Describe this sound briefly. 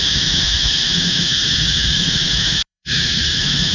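Cicadas in the trees, a steady, continuous high-pitched buzzing chorus.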